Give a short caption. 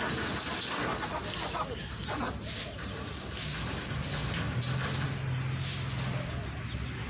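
Chickens clucking, with short rustles and knocks from rabbits moving on a wire cage floor.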